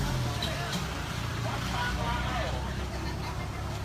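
An engine running steadily at idle, a low even hum, with people talking indistinctly in the background.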